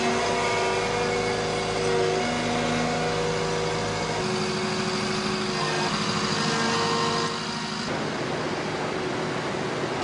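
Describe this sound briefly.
Walking excavator's diesel engine and hydraulics running under load as the machine lifts and steers itself on its legs and wheels.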